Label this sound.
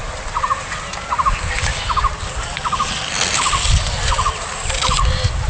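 chirping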